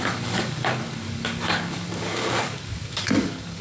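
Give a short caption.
Thin metal plant pot being cut and pried open by hand: scattered irregular clicks, scrapes and knocks of tool on metal.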